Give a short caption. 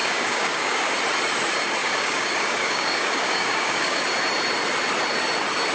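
GE LM2500 gas turbine running steadily: a loud rushing roar with thin, steady high-pitched compressor whines.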